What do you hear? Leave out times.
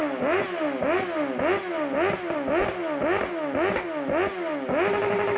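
Motorcycle engine blipped over and over through a short end-can silencer, each rev rising sharply and dying away.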